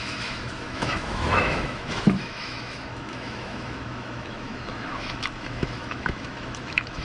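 A fork clicking lightly against a dish several times over a steady low hum, with outdoor traffic noise swelling briefly about one and a half seconds in.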